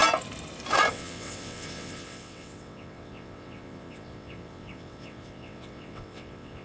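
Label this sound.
frying food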